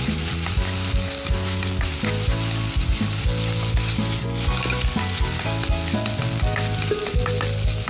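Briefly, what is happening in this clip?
Egg and rice stir-frying in a hot iron wok: a steady sizzle, with frequent sharp clicks and scrapes of a metal ladle against the wok as the rice is stirred and tossed.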